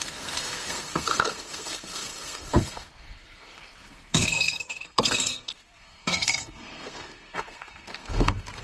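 Glass bottles and cans clinking and clattering as a gloved hand rummages through a recycling bin, with three or four sharp clinks around the middle. Before that there is rustling of rubbish, and near the end there are heavier low knocks.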